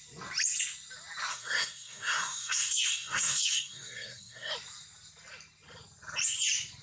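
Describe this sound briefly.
Baby long-tailed macaque crying in distress.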